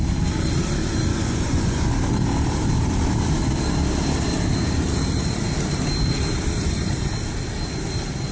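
Distant low rumble of a diesel-hauled train climbing across the fields. A motorcycle passes close by about two and a half seconds in.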